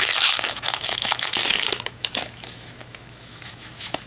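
Foil wrapper of a Yu-Gi-Oh booster pack crinkling as it is torn open, dense and loud for about two seconds, then much quieter with a few faint rustles and clicks as the cards are handled.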